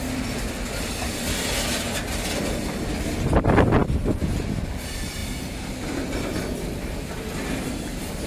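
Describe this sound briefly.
Loaded BTPN petrol tank wagons of a freight train rolling past at close range, their wheels running over the rail joints with a steady clatter.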